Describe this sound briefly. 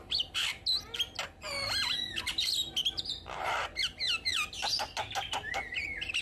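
Javan myna (jalak kebo) singing: a fast, varied run of whistles, chattering and sharp clicks.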